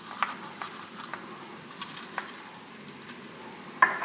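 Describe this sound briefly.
Clear plastic shrink-wrap crinkling and crackling as it is peeled off a plastic surprise egg.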